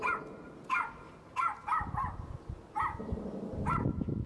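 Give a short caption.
Dog barking over and over, in runs of quick barks with short pauses between them.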